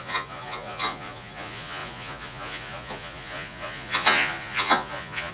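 Two rubber Zoom Groom curry brushes worked through a boxer's short coat: faint rubbing with scattered light clicks, the two loudest about three and a half and four and a half seconds in.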